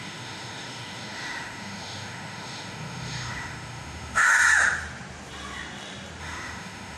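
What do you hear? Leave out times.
A crow cawing.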